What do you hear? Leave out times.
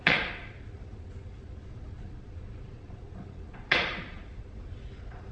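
Kitchen knife chopping raw carrot on a wooden cutting board: five loud, sharp cracks at uneven intervals, each with a short ringing tail.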